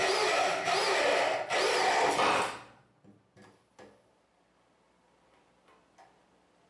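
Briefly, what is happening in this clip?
Electric drill boring a hole through a flattened copper tube strip. It runs in several short trigger bursts.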